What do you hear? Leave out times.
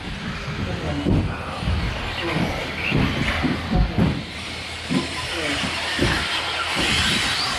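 1/10-scale 2wd electric RC buggies with 17.5-turn brushless motors racing on an indoor carpet track. The motors whine up and down with throttle, and there are repeated knocks from landings and contact, under background voices.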